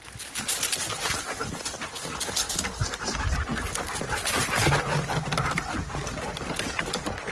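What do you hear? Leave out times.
German shepherds running and panting, with quick irregular footfalls on leaf litter and a wooden boardwalk.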